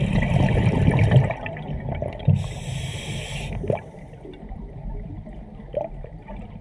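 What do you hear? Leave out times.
Scuba diver breathing through a demand regulator: hissing inhalations alternate with rumbling, bubbling exhalations, about six slow breaths.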